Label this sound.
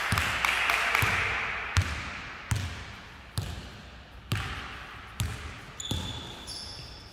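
basketball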